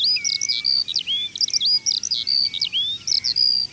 Higham Saltings, Gravesend, UK - Skylarks on Higham Saltings
Skylarks, flies, frogs, and general atmosphere on Higham Saltings, Kent, UK.